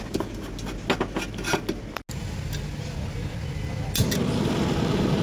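Several sharp metal clicks as the stove and gas fittings are handled, then one loud click about four seconds in as the multi-burner camping gas stove is lit, after which its burners run with a steady rush of burning gas.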